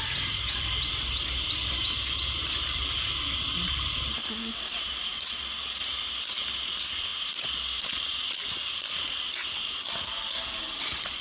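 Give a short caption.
Steady chirring of insects such as crickets.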